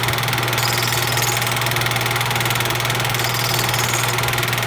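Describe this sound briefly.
A steady, unchanging low mechanical hum with an even hiss over it, like a small motor running.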